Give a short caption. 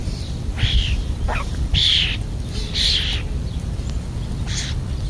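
Wild birds chirping.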